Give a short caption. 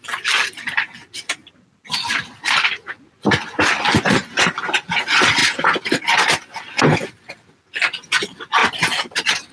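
Paper rustling.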